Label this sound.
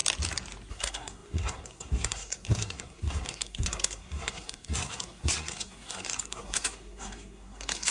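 footsteps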